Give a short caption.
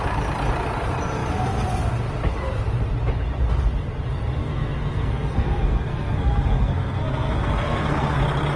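KiHa 40 and KiHa 54 diesel railcars pulling slowly into the station close by: diesel engines running and wheels rolling over the rails in a loud, steady rumble.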